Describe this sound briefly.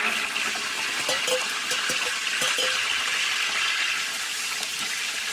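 Sliced onions frying in hot oil in a large metal cooking pot: a loud sizzle that starts suddenly as they are tipped in and slowly eases off.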